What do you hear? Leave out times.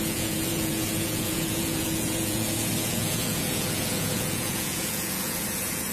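Seed cleaning machine for dal running steadily: an even, loud machine noise with a steady motor hum.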